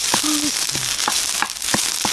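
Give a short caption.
Chicken legs frying on a hot stone slab over a wood fire: a steady sizzle with frequent sharp pops and crackles.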